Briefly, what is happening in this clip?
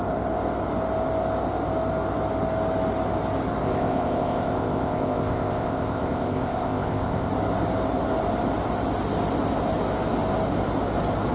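Diesel locomotives at a station platform: a loud, steady engine note with a high whine.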